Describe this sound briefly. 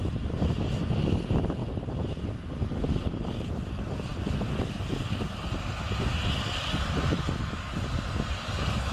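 Eurocopter EC 135 P2 rescue helicopter running on the ground with its main rotor turning: a steady, loud rumble of rotor noise under the whine of its twin turboshaft engines.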